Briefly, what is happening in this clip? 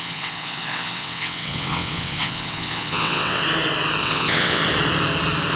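Pressure washer lance spraying water onto paving slabs: a steady hiss over the low hum of the machine, the tone of the spray changing abruptly several times.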